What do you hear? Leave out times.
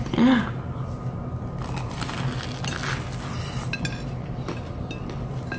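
People biting into and chewing toasted French bread pizza: faint crunching and clicking mouth sounds.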